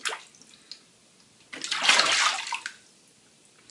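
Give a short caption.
A goose bathing in a bathtub of water.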